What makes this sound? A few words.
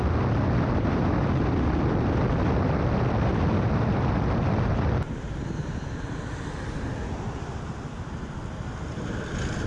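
scooter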